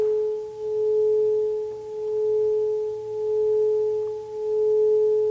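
Metal singing bowl sung by circling a wooden mallet around its rim: one steady sustained tone with a fainter higher overtone, wavering in loudness a little slower than once a second.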